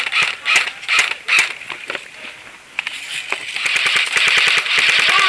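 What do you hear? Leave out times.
Airsoft guns firing around the player: scattered single shots and short bursts.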